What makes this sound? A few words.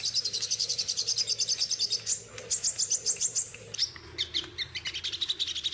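sunbird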